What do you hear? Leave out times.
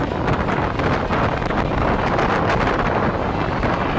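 Wind buffeting the microphone: a steady, loud rushing noise with gusts, which covers any sound of the boats and water sprays.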